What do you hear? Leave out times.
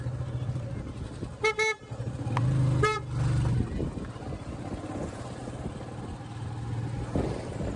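Motorcycle engine running steadily while riding.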